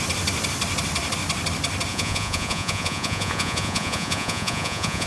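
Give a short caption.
Maxitrak 1-inch scale Burrell live-steam traction engine's single-cylinder engine running, with a rapid, even ticking beat.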